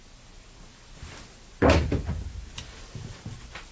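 A pair of craps dice lobbed down a felt-covered craps table: a sharp knock about two seconds in as they land, then several lighter clicks as they bounce and settle.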